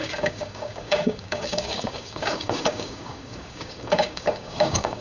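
A handful of faint, scattered clicks and light taps of a lifting strap being hooked onto a metal hook assembly by hand.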